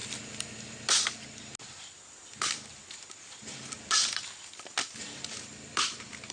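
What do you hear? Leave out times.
A heavy blade chopping into a dry log.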